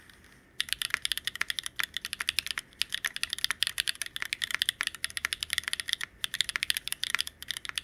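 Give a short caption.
Typing on a CherryB NEO87 mechanical keyboard with stock pre-lubed Owlab Neon switches, lubed TX stabilizers, no case foam and JTK keycaps: a few single clacks.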